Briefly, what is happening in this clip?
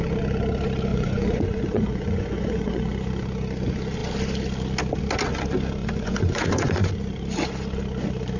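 Outboard motor of a small open boat running steadily under way.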